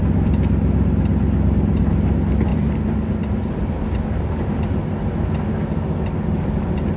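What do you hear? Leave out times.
Steady engine and road noise inside a moving car's cabin: a continuous low hum and rumble while driving at a steady speed.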